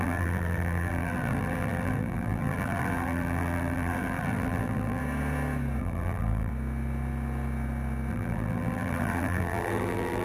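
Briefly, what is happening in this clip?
Hovercraft engine running at speed.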